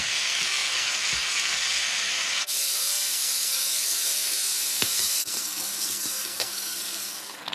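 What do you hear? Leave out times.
Minced meat and green olives sizzling as they fry in a non-stick pan.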